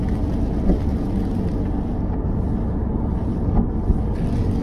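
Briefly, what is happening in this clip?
Steady road noise inside a moving car's cabin on a wet road in the rain: a low rumble of tyres and engine.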